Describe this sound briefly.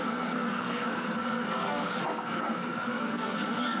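Automatic greenhouse tray seeder running steadily, its motor and conveyor making an even hum with constant tones.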